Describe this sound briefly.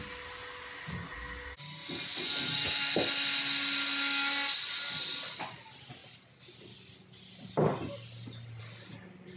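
Aerosol can of spray adhesive hissing in two long sprays.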